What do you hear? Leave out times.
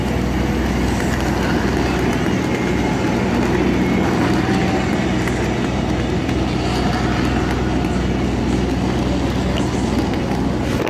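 Model railway freight train running on the track: a steady whirring rattle of the motor and rolling wagons.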